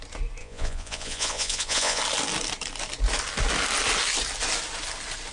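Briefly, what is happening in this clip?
Foil wrappers of Panini Prizm football card packs crinkling and tearing open in irregular bursts, with the cards handled and set onto a stack.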